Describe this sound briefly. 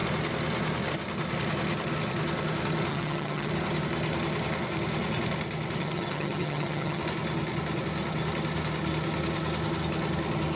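A Kubota compact tractor's diesel engine runs steadily under load while the PTO-driven Toro ProCore aerator behind it drives its coring tines into the fairway turf with a fast, continuous clatter.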